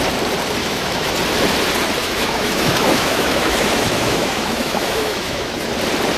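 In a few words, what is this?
ocean surf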